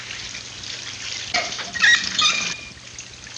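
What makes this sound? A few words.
faucet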